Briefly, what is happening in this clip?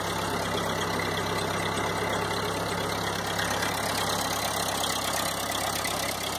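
Ford 8N farm tractor's four-cylinder flathead gasoline engine running steadily as the tractor drives along at low speed.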